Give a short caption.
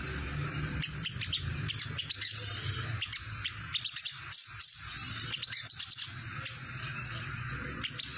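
Olive-backed sunbird (sogon) giving its rapid 'ngriwik' chatter: a dense, unbroken stream of quick, high, scratchy notes, like a tangled cassette tape, over a low steady hum.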